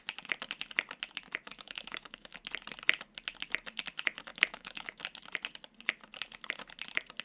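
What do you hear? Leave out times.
Typing on a mechanical keyboard: an E7-V2 gasket-mount 75% board with lubed Tealios V2 linear switches on an aluminium plate and GMK doubleshot ABS keycaps.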